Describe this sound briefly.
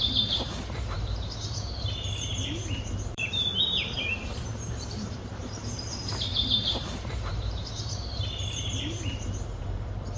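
Birds singing and calling in repeated short high phrases.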